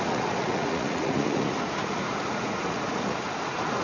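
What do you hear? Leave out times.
Thunderstorm rain falling steadily.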